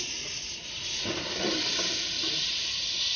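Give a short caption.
Steam locomotive letting off steam: a loud, steady hiss.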